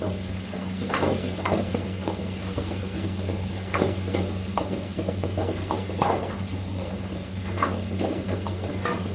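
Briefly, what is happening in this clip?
Stir-frying in a steel wok: a metal spatula scrapes and knocks against the wok in irregular strokes while the food sizzles. A steady low hum runs underneath.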